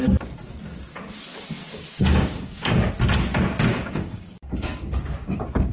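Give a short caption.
Cattle mooing.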